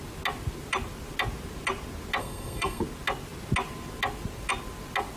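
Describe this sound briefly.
Clock ticking.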